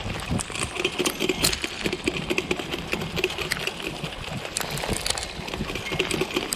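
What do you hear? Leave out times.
A dog-drawn sulky rolling over a dirt trail strewn with leaf litter and bark, its wheels and frame giving frequent small clicks and knocks over a rough rolling noise.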